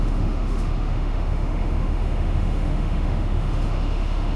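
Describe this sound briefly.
Steady drone of a 2009 International 3300 IC CE300 school bus under way, heard from inside the cabin: its MaxxForce DT inline-six diesel engine running at an even pace, mixed with road noise.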